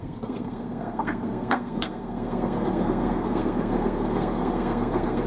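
A few light knocks, then a steady mechanical whirr that slowly grows louder: a Craftsman benchtop belt-and-disc sander running.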